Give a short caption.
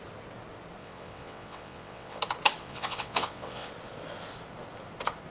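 Computer keyboard keystrokes in scattered taps.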